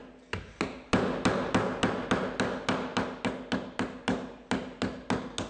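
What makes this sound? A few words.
mallet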